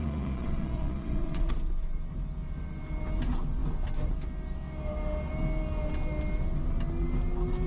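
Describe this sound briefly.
Cat 306 mini excavator's diesel engine running under hydraulic load, its pitch dipping and recovering as the machine works. A few sharp knocks are heard along the way.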